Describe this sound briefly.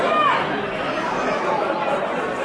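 Spectators chattering, many voices overlapping, with one voice calling out louder.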